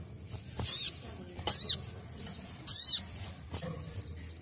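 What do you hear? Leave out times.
Sogon (brown-throated sunbird) singing.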